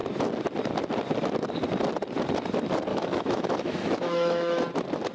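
Strong wind buffeting the microphone on a warship's deck at sea, with one short blast of the ship's horn about four seconds in, part of a series of horn warnings to a vessel coming dangerously close.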